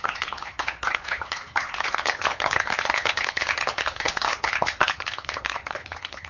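Applause: many hands clapping in a dense, irregular patter.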